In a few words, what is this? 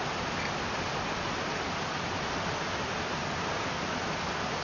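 waterfall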